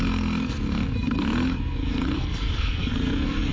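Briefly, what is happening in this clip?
Yamaha quad ATV engine revving up and down as it climbs and crests sand dunes, with heavy wind rumble on the mounted camera's microphone.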